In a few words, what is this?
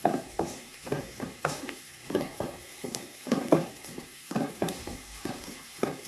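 stirring frying food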